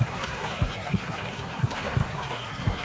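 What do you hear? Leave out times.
Baby sleep sound.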